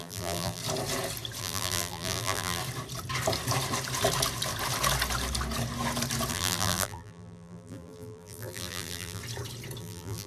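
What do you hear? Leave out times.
Rice being rinsed in a plastic bowl in a stainless steel sink: water runs from the kitchen tap into the bowl while a hand swishes the grains through the water.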